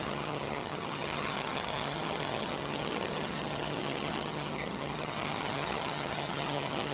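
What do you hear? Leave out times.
Vareo Alstom Coradia LINT diesel multiple units passing close by on a steel railway bridge: a steady, loud rumble of engine and wheels on the rails.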